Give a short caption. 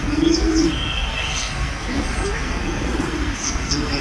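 A flock of white pigeons cooing over and over, with short high chirps scattered among the coos.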